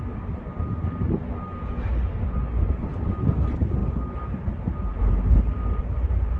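Construction-site noise: a steady low machinery rumble with a high beep repeating about once a second, typical of a construction vehicle's reversing alarm.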